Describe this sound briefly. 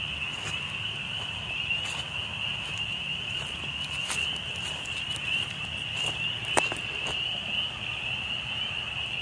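A dense chorus of frogs, a continuous high-pitched mass of many short rising calls overlapping each other. A few faint clicks are scattered through it.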